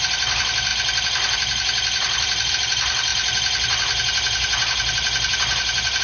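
Steady background hiss with a fast, even flutter in its level.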